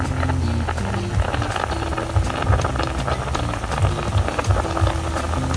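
Whole fish steaming in a split bamboo tube over glowing coals: a faint, steady mass of tiny crackles and bubbling, over a low rumble.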